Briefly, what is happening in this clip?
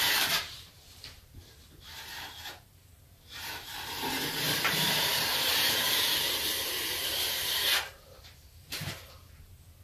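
Metal plastering knife scraping wet plaster along a plasterboard corner over paper tape. A series of separate strokes.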